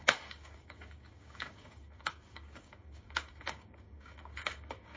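Plastic parts of a Mamakiddies baby high chair being worked by hand at the hinge and bar below the seat: a series of irregular clicks and knocks, the sharpest about a third of a second in.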